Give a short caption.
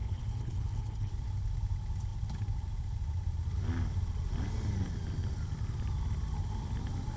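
Motorcycle engine running at low speed under a steady low rumble, heard from the bike itself.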